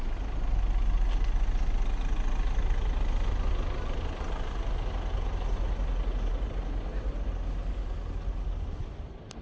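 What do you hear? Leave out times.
Heavy road vehicle passing close by.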